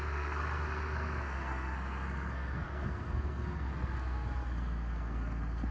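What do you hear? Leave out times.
Six-cylinder diesel engine of a 2005 Hitachi ZX350 demolition excavator running steadily, its pitch stepping a few times, with a wavering hydraulic whine as the boom and bucket work and a few scattered clanks.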